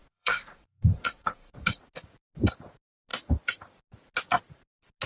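Computer mouse clicks, irregular, about one or two a second, some with a dull low knock under them.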